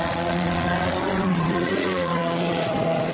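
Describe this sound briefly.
Stand-up jet ski engine running hard as the craft speeds past.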